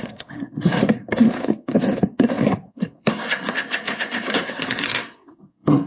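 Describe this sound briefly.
Close handling noise from putting a sandwich together on a paper plate on a countertop.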